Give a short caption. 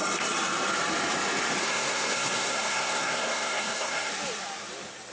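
Steam-hauled passenger train passing close along the platform.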